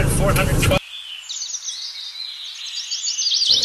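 A small bird chirping repeatedly outdoors: a quick series of faint, high, downward-sliding chirps, several a second. Before that, about a second of car-interior noise that stops suddenly.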